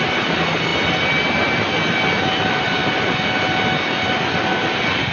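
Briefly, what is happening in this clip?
Electric drill boring into the tiled bathroom wall to mount a towel ring: a steady loud motor whine over grinding noise.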